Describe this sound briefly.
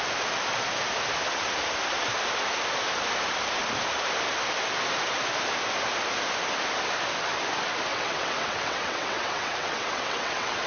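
A dense mass of tra catfish (pangasius) splashing and churning at the pond surface in a feeding frenzy, a loud, steady rushing splash.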